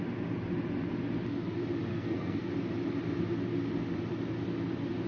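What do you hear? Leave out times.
Steady low drone of a metal planer running.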